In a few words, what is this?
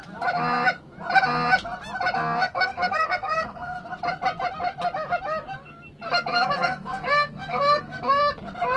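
goose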